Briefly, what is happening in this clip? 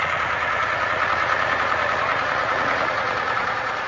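Old Escort 335 tractor's diesel engine running steadily with a fast, even pulse.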